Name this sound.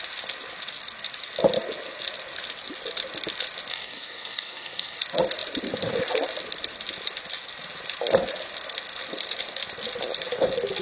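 speargun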